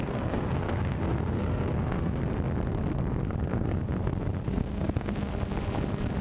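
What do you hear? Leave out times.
DJI Phantom 2 quadcopter's four electric motors and propellers running steadily in flight, heard close up from the onboard camera as a continuous buzzing hum, with wind noise on the microphone.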